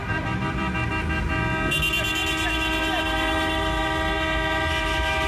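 Many car horns held down at once, a steady chorus of overlapping tones over the rumble of engines in slow traffic; a louder, brighter horn joins about one and a half seconds in.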